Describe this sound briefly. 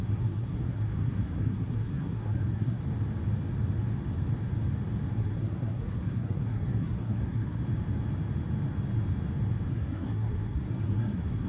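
Cabin noise inside a Boeing 787-9 Dreamliner on approach to landing: a steady low rumble of engines and airflow heard from a window seat, with no sudden sounds.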